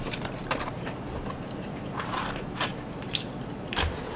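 Hands picking through pieces of fried chicken in paper-lined takeout boxes: scattered light rustles and small knocks, about half a dozen spread across a few seconds.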